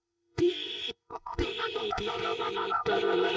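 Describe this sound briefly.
Telephone tones.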